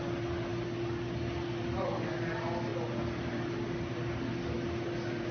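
Steady mechanical hum with a constant low tone, typical of the pumps and air handling in an aquarium hall, with faint voices in the background about one and a half to two and a half seconds in.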